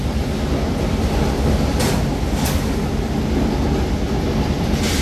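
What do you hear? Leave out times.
Galvanized steel sheets scraping and sliding across the bed of a mechanical guillotine shear over the machine's steady running.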